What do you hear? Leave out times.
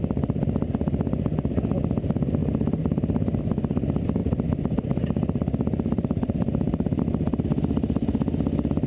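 Dirt bike's engine running at low revs, close up from a camera mounted on the bike, as it is ridden slowly over a dirt track.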